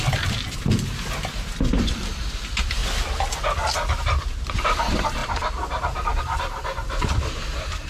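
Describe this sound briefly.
A dog panting rapidly close to the microphone.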